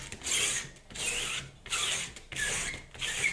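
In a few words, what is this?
hand rubbing paper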